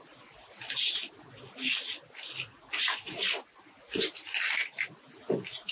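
Steel scissors snipping paper, with paper rustling, in about a dozen short crisp strokes at irregular intervals. The first is a sharp click.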